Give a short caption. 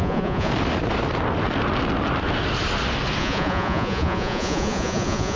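Wind rushing over the camera microphone while flying under an open ram-air parachute canopy: a loud, steady rush that swells and eases a few times.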